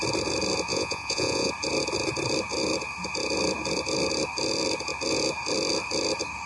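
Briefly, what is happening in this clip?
Hitachi Travelstar HTS421240H9AT00, a 40 GB 4200 rpm 2.5-inch IDE laptop hard drive, copying files: its heads seek in rapid, irregular chattering runs with short pauses, over the steady whine of the spinning platters.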